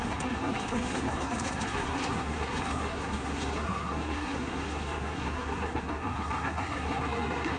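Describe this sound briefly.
Heavy diesel earthmoving machinery, bulldozers and dump trucks, running under load.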